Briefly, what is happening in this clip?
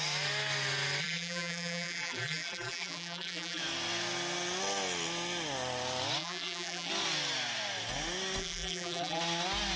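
Husqvarna 365 two-stroke chainsaw cutting through fallen branches, its engine revving up and dropping back again and again as the throttle is squeezed for each cut.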